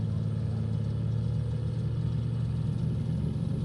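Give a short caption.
Turbodiesel pickup trucks drag racing.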